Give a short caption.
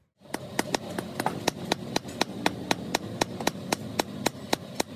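Hand hammer striking a red-hot billhook blank of leaf spring steel on a small anvil block, drawing out and shaping the blade: a couple of blows, a brief break.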